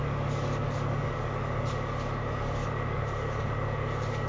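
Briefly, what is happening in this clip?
Portable induction cooker running under a pan: a steady low hum with a thin high-pitched whine over it, and a few light clicks.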